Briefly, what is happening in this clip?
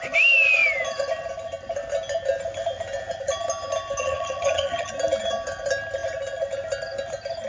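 Many sheep bells on a grazing flock, jingling steadily.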